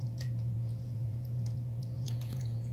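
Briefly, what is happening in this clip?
Capuchin monkey chewing and handling a plastic lid: irregular small clicks and ticks, over a steady low hum.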